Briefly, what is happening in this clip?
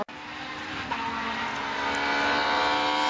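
Four-cylinder rally car engines at full attack, revving hard with the pitch climbing and dropping through gear changes and braking, with some tyre squeal.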